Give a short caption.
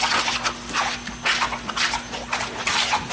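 A pit bull–type dog vocalising in loud, irregular bursts over a steady hiss.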